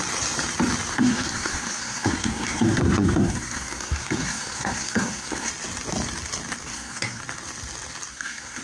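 Diced chicken breast and liquid cream sizzling in a hot non-stick frying pan while a wooden slotted spatula stirs and scrapes through it. The strokes are loudest about two and a half to three and a half seconds in, and the sizzle dies down toward the end.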